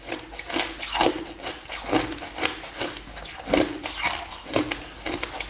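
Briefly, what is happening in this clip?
Crunchy frost-like ice being bitten off a large chunk and chewed.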